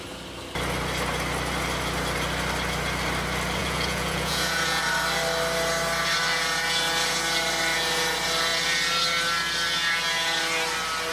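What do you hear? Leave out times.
Lucas Mill portable swing-blade sawmill running, its engine-driven circular blade cutting along a log.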